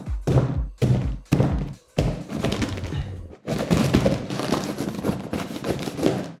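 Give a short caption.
A sword blade striking a taped cardboard box again and again in sharp thunks, knocking it about on the mat.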